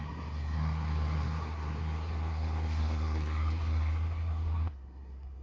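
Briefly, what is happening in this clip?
Diesel engine of a light dump truck running as it drives past close by on a dirt road: a loud, steady low drone with road noise.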